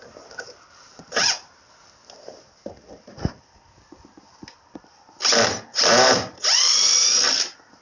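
Cordless drill/driver running in short bursts, driving a screw into a wooden 2x4 frame: a brief run about a second in, then three longer runs close together near the end, the last one rising in pitch as the motor spins up and then holding steady.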